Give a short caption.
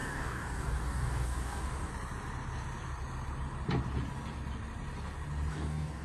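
Motor traffic running nearby with a steady low engine rumble.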